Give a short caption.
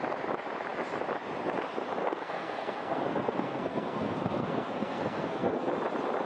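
Boeing 777-9 jet airliner's GE9X turbofan engines in flight.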